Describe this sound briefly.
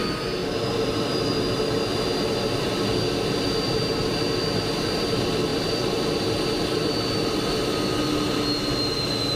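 MiG-15 jet fighter's turbojet engine heard from inside the cockpit in flight.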